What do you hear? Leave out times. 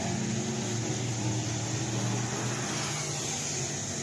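A field of dirt late model race cars at racing speed on a dirt oval, their V8 engines running together in a loud, steady din that swells a little as cars pass.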